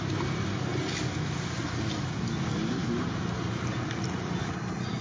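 Steady low background rumble with a few faint scattered clicks.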